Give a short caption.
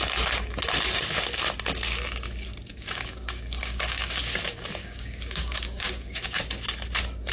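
Adhesive vinyl being peeled off its backing sheet and the peeled scraps crumpled in the hand.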